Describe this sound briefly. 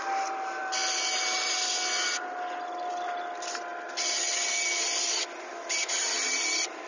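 Electric hedge trimmer cutting an ivy hedge.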